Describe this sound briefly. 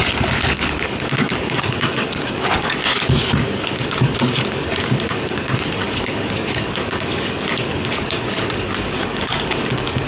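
Clear plastic waterproof phone pouch being handled, crinkling and rustling, with scattered sharp clicks from its plastic clip closure and from the phone being worked inside it.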